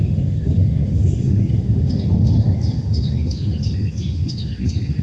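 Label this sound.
thunder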